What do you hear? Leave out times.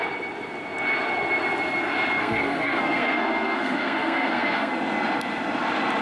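Four-engined Boeing 747 jet climbing out overhead, its engines running with a steady loud rush and a high whine that slowly falls in pitch as the plane passes and draws away.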